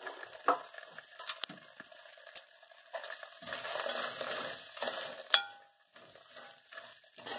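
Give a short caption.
Slotted steel ladle stirring, scraping and clinking against a steel kadai as fried soya chunks are turned through thick sauce, over a faint sizzle.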